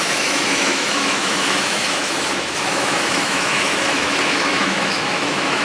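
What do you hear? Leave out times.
Märklin HO-scale model train, an empty BLS car-carrier, rolling steadily past on the layout's track: a continuous rattling hiss of wheels and motor.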